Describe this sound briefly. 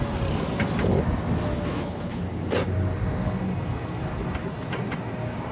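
Forklift being driven and steered.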